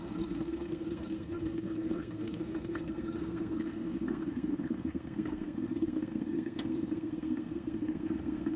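A faint, steady engine hum, like a truck's diesel idling, with a few light ticks.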